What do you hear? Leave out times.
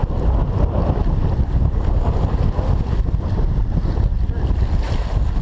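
Wind buffeting the microphone in a steady, heavy rumble, over choppy water washing against a fishing boat.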